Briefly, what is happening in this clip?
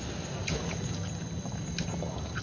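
Scattered sharp clicks and cracks of grilled prawn shells being peeled by hand and chewed, about seven spread over the stretch, against a faint steady hum.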